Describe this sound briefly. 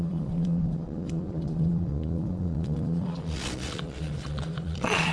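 Hand crimping tool squeezing a butt connector onto a wire, with a few faint clicks and two short rustles, over a steady low hum.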